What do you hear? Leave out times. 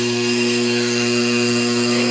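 Bus engine running with its air compressor charging, a steady buzzing hum, while the compressor line blows air out through a hose into a bucket of water, the test run after the line has been flushed clean.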